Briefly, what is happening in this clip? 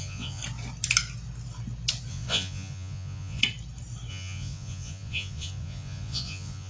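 A person chewing a soft, chewy cookie with the mouth closed: scattered soft clicks and smacks at irregular intervals, over a steady low hum.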